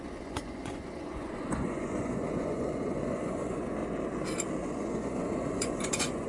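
Optimus Polaris stove burner burning steadily with a rushing noise, fed from an upside-down gas canister, with a few light clicks and knocks from handling cookware. The noise cuts off suddenly near the end.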